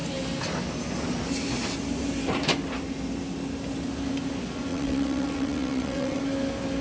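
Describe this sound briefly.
Tracked excavator's diesel engine running steadily under load while digging soil and rock, with a few sharp knocks scattered through it from the bucket and stones.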